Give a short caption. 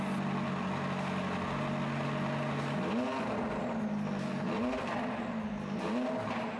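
McLaren 570's twin-turbocharged V8 idling just after a cold start.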